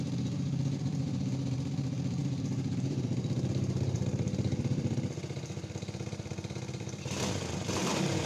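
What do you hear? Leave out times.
Honda Supra motorcycle's four-stroke single-cylinder engine, a freshly installed replacement engine, idling steadily.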